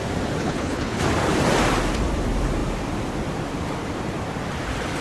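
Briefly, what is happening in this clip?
Stormy sea with wind: waves surging and breaking.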